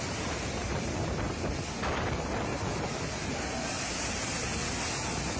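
Cyclone-force wind and heavy rain, a loud steady rush with the wind buffeting the microphone.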